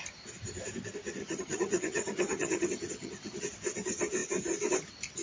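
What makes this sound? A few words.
pencil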